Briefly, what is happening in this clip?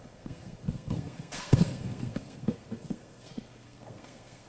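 Footsteps and shuffling of a choir's singers moving into new positions on a hard floor, a scatter of irregular low knocks from shoes and folders.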